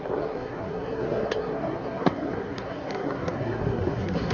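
Light metal clicks of a socket wrench worked on a drive-belt tensioner pulley, the sharpest about two seconds in, over a steady low background hum.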